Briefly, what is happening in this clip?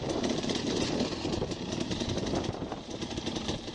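Enduro motorcycle engine running as the bike rides a rough dirt trail, heard from an on-board camera.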